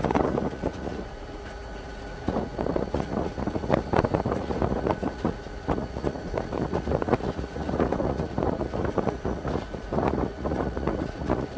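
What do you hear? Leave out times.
Running noise inside the cab of a moving Chicago and North Western SD40-2 diesel-electric locomotive: its EMD 16-cylinder two-stroke diesel running under way, mixed with wheel-on-rail noise and frequent rattles and clicks.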